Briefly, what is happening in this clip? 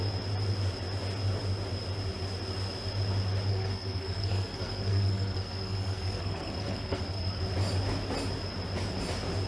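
Train wheels squealing in one long, steady high note over a deep rolling rumble. This is flange squeal, the sign of the wheels grinding round a tight curve of the mountain line.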